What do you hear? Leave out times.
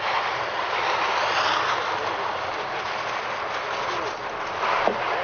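Sit-ski's mono-ski edge carving and scraping across hard-packed snow through giant slalom turns, a hiss that rises and falls in loudness from turn to turn.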